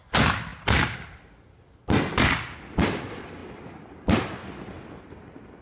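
Excalibur artillery-shell fireworks going off: six sharp bangs in about four seconds, each trailing off in an echo.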